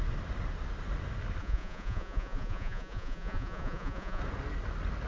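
Wind on the microphone and water lapping around a jetski at sea: a steady low rumble with a light hiss.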